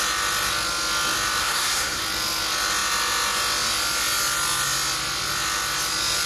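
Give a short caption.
Steady hissing of a small steel knife blade held against a spinning abrasive wheel on a bench motor, with a steady motor hum underneath.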